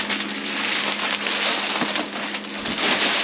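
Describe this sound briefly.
Clear plastic wrap crinkling and rustling as it is pulled off a rolled, compressed foam mattress and bunched up by hand.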